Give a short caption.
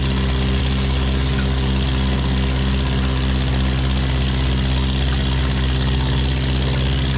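An engine runs steadily at idle.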